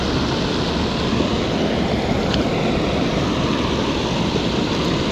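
Steady rush of water pouring over a low concrete dam.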